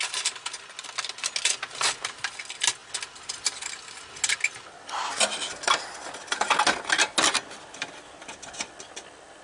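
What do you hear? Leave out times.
Metal and plastic parts of a Mr. Heater Buddy propane heater clicking, knocking and rattling as it is taken apart by hand with a screwdriver.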